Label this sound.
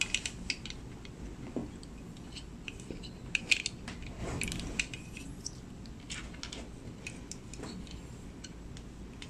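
plastic bricks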